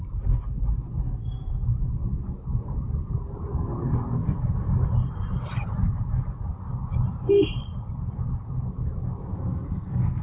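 Steady low road and engine rumble heard from inside a moving car's cabin. A short, sharp sound stands out about seven and a half seconds in, and a brief hiss comes near the end.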